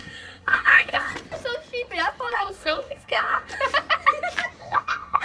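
Indistinct voices talking, words unclear.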